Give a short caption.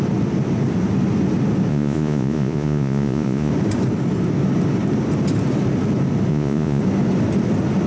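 Steady cabin drone inside a Boeing 787-10 airliner: engine and airflow noise, even and unbroken, deep in pitch.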